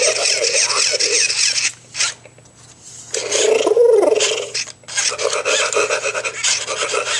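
Robotic toy spinosaurus giving harsh, noisy growls from its speaker as it is petted, in three stretches broken by short pauses about two and four and a half seconds in.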